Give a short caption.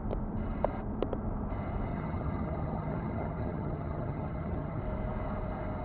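Car driving along at road speed, heard from inside the cabin: steady low road and engine rumble.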